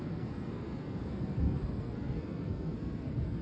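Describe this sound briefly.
Ocean surf breaking and washing up the sand, under a heavy, fluctuating rumble of wind buffeting the microphone.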